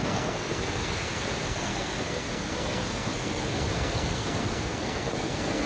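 Strong storm wind blowing over the microphone: a steady rushing noise with a heavy, uneven rumble underneath.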